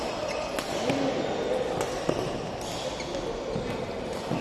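Badminton rally: rackets striking the shuttlecock in sharp hits about a second and a half apart.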